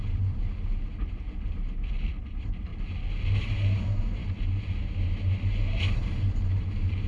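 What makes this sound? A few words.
bow thruster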